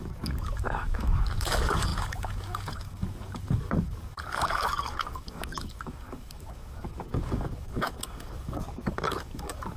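Water splashing and sloshing around a plastic sit-on-top fishing kayak, with scattered knocks and clicks of gear being handled on the hull. Noisy bursts come about one and a half and four and a half seconds in, and a cluster of sharp clicks comes near the end.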